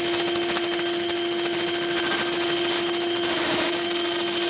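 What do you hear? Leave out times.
Bandsaw running steadily with a constant hum.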